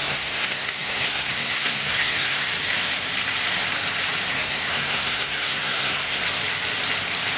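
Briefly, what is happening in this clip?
Pork, cabbage and bean sprouts sizzling steadily in a frying pan as they are stir-fried with chopsticks.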